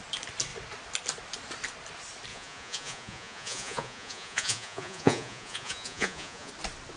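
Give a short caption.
Hands kneading a large mass of soft bread dough in an aluminium basin: irregular wet squelches and sticky pops as the dough is pressed and pulled.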